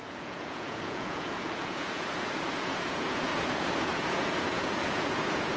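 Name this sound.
river rapids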